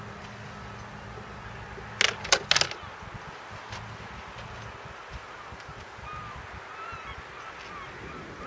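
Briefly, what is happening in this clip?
Wind and outdoor background noise, with a few sharp clicks and clacks of fishing tackle being handled while a tripod rod rest and rods are set up.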